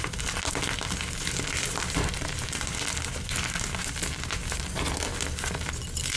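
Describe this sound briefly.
Blocks of semi-dyed gym chalk being snapped and crumbled by hand into a pile of chalk powder.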